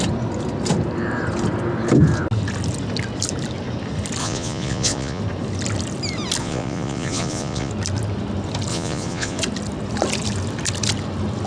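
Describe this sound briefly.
Small wooden boat on calm water, with scattered clicks and knocks from fishing line and gear being handled in the boat.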